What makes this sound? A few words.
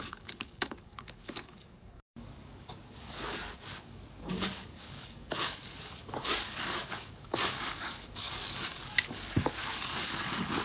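slime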